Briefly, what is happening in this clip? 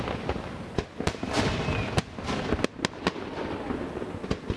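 Aerial fireworks shells bursting: a long irregular series of sharp bangs, some in quick clusters, over a continuous low rumble.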